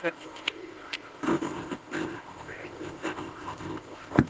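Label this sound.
wiffleball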